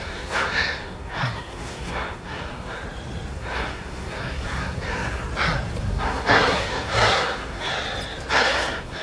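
Two men breathing hard, faint, in a string of short gasping breaths and sighs, a few of them louder in the second half.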